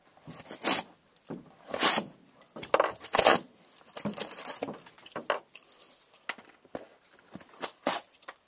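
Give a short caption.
Cardboard box and packaging being handled and torn open: irregular rustling, tearing and crinkling.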